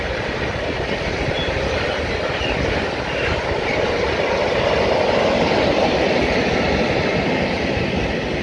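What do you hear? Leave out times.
Freight train of rail tank wagons rolling past at speed: a steady, continuous noise of wheels running on the rails, with no break or horn.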